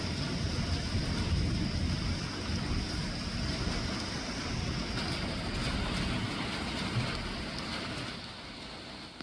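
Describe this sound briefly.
Convective rain shower falling on palm fronds, trees and clay-tiled roofs: a steady hiss.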